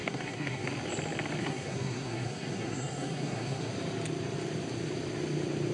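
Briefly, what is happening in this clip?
Steady outdoor background hiss.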